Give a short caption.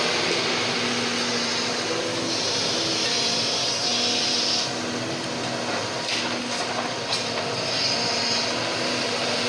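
Hydraulic demolition excavator running, its diesel engine note shifting as the grab works, with a few sharp knocks from the rubble being handled.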